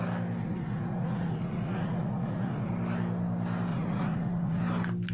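Handheld butane torch flame hissing steadily as it is passed over wet acrylic pour paint, then shut off with a couple of sharp clicks near the end.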